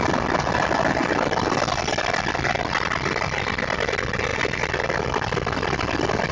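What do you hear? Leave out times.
Helicopter cabin noise in flight: the engine and rotors make a loud, steady drone, with a few thin high tones held over it.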